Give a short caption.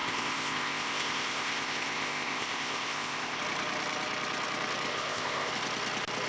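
Yanmar YM1510D compact tractor's diesel engine running steadily, turning a home-made apple scratter through its power take-off. The scratter is a spinning drum with screw heads as cutters, and it is shredding apples.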